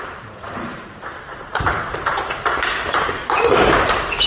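Table tennis rally: the plastic ball clicking sharply off the bats and the table in quick alternation. The clicks start about two seconds in, after the serve. There is a brief high squeak near the end.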